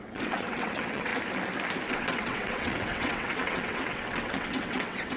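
Spectators in a sports hall applauding after a point is won, starting suddenly under half a second in and going on steadily.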